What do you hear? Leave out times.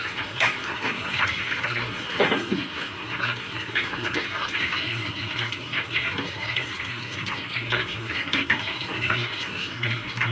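Tofu pieces deep-frying in hot oil in a wok: a steady crackling sizzle full of tiny pops, with a few sharp clinks of a metal utensil against the wok or bowl.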